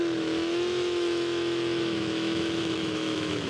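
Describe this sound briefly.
A Ford pro stock 4x4 pulling truck's engine runs at full throttle hauling a pulling sled.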